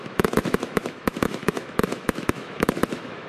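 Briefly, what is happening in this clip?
Professional aerial fireworks going off in a dense, unbroken barrage.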